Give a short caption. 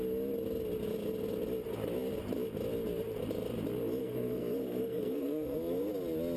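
Dirt bike engine running close by and muffled, its pitch rising and falling constantly as the throttle opens and closes.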